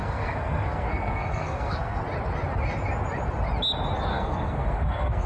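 Wind buffeting the microphone in uneven gusts over an outdoor field, with faint distant shouts and scattered high chirps. A short high-pitched tone sounds about three and a half seconds in.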